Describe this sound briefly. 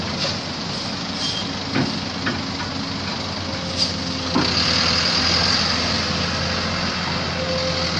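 Dump truck's engine running under load as the truck drives through a shallow muddy river.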